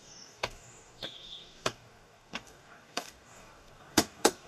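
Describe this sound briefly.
Footsteps at a steady walking pace.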